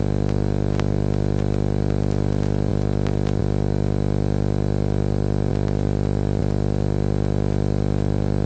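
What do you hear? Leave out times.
Steady electrical buzz: a mains hum with a long ladder of overtones, unchanging in level, with a few faint clicks.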